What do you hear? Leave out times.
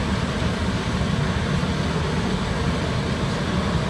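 Rice husk powder biomass burner firing: its blower and flame make a steady rushing noise over a low hum.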